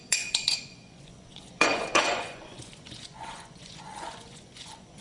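Glass dishes clinking as a spoon scrapes beaten egg out of a small glass bowl into a glass mixing bowl, with two louder ringing knocks about two seconds in. After that come the softer sounds of a silicone spatula stirring the egg into flaked fish.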